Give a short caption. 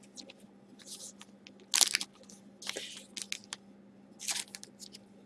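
Foil trading-card pack wrappers crinkling and tearing as packs are opened and cards handled, in several short rustling bursts.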